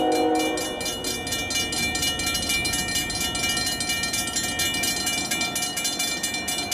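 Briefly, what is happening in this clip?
Locomotive horn sounding three blasts for the grade crossing.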